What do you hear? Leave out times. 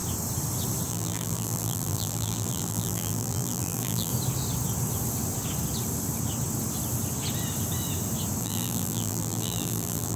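City-park ambience: a steady high insect drone with birds chirping on and off, over a low, even rumble of city traffic.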